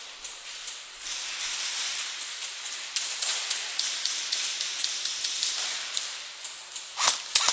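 Airsoft skirmish gunfire and BB impacts in a hard-walled indoor arena: a steady hiss with many irregular sharp clicks and taps, and two loud snaps near the end.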